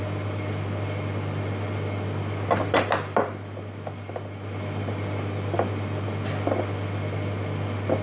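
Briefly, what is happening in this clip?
A steady low mechanical hum throughout.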